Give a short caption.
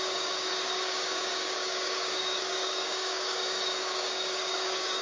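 VonShef electric hand mixer running at a steady speed with a constant whine, its beaters whisking egg and sugar in a glass bowl.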